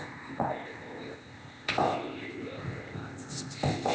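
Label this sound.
rolling pin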